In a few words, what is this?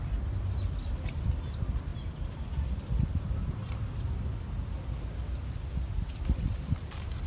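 footsteps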